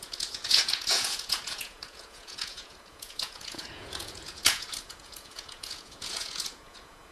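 Foil wrapper of a 2015 Topps Chrome football card pack crinkling and being torn open by hand, in irregular short crackly bursts, with one brief sharp crack a little past the middle.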